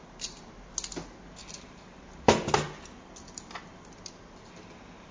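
Small metal clicks and clinks of pliers and a metal N-male coax connector being handled, with a louder clatter about two seconds in.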